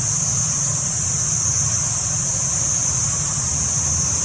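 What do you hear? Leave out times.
Steady high-pitched drone of insects, over a low steady rumble.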